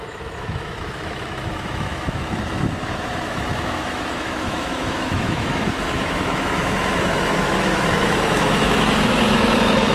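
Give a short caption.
Minibus interior on the move: steady engine and road noise with a sustained whine, heard from inside the cabin.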